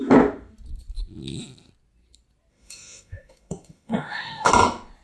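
A loud, sharp clack from the front-loading washing machine about a third of a second in. Near the end, rustling and a knock as laundry and the plastic dosing ball are handled in the drum.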